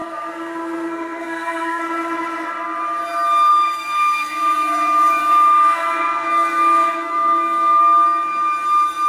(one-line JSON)
{"title": "M.Lampis - A chair is playing on the ground of an old church", "latitude": "45.81", "longitude": "9.09", "altitude": "214", "timezone": "GMT+1"}